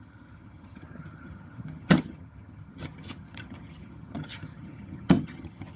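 Sharp clacks of the latches on an AS350 B2 Squirrel helicopter's side baggage compartment door as they are released and the door is opened. There are two loud clacks, about two and five seconds in, with lighter clicks between them and a cluster near the end.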